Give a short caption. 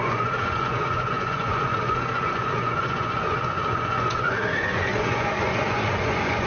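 Cutie Mixer stand mixer motor running steadily as its dough hook kneads bread dough.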